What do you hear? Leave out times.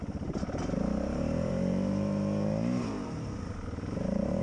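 Yamaha WR250 dirt bike's single-cylinder four-stroke engine pulling away from a standstill.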